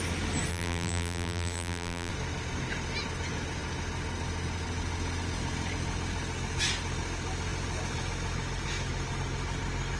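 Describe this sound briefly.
Diesel engine of a Demag HC 130 mobile crane running steadily with a constant low drone while the crane holds and slews a steel girder.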